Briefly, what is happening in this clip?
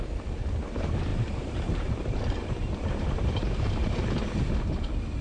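Mountain bike ride heard from a body-mounted action camera: steady wind rumble on the microphone with frequent small knocks and rattles from the bike over rough trail.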